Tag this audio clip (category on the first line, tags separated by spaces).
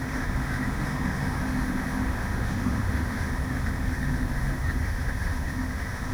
Soundscapes > Nature
data-to-sound Dendrophone soundscape nature modified-soundscape